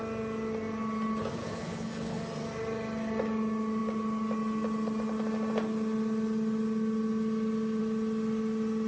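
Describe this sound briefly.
Hydraulic sawdust and wood-shaving bagging baler running: its motor and hydraulic pump give a steady hum with a whine, the pitch shifting a little a few times as the press works.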